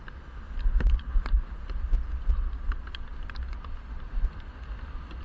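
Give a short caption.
Muffled wind rumble and ride vibration picked up by a helmet-mounted action camera sealed in its waterproof case while cycling.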